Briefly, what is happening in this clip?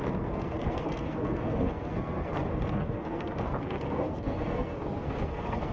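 Wind buffeting an action camera's microphone, with mountain bike tyres rumbling over a dirt and gravel track on a descent.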